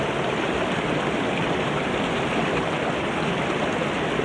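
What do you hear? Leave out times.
Shallow river water rushing and splashing over rocks and small drops between boulders: a steady, even rush with no change.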